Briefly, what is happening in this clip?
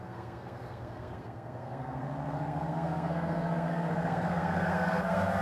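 Paramotor trike engine droning as the craft flies past low.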